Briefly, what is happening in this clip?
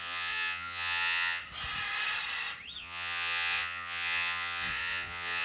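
Birds chattering.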